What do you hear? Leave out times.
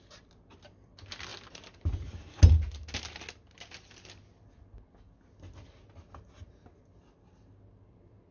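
Metallised anti-static bag crinkling and rustling as a motherboard is handled and slid out of it, in two long stretches.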